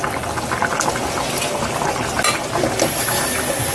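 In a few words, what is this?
cooking pan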